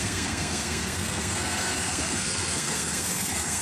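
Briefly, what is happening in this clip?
Double-stacked intermodal container well cars rolling past: a steady, loud rumble and rattle of steel wheels on rail.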